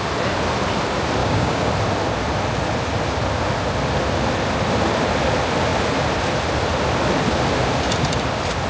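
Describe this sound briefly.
Steady rush of turbulent dam outflow water churning through the tailwater.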